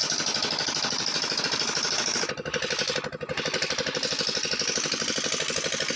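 Small engine running steadily with a rapid, even knocking, about nine beats a second, dipping briefly in level a little before halfway.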